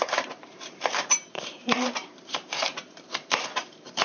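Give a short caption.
Kitchen knife chopping a green bell pepper on a plastic cutting board: quick, irregular knocks of the blade striking the board, in runs with short pauses between them.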